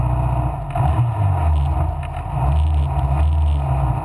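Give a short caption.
Mallock Mk8B racing car's engine running hard at race speed.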